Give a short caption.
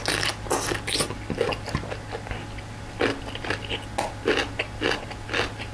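Instant ramyeon noodles slurped in long noisy pulls.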